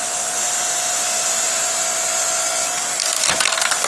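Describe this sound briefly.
Ryobi 4-ton electric log splitter's motor running with a steady whine as the ram drives into a 16-inch cedar round.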